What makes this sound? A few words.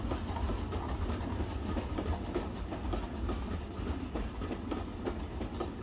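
steam train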